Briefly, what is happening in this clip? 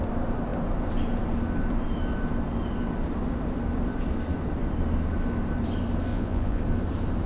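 Steady, unbroken high-pitched chorus of insects over a low background rumble.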